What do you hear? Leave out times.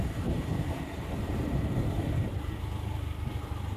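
A motor vehicle driving along a dirt road.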